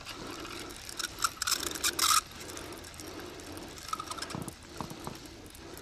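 Fishing reel winding in line with a hooked fish on, its gears clicking. A loud run of fast clicks comes from about one and a half to two and a half seconds in.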